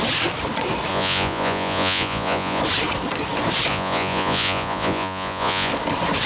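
Roll-out roof awning on a camper van being wound out with a hand crank: a rhythmic swishing with small clicks, about one swish every second.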